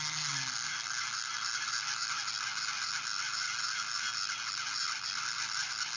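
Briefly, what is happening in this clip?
A die grinder grinding out the exhaust port of an aluminium F6A DOHC turbo cylinder head.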